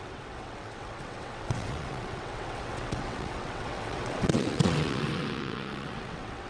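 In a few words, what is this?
body falls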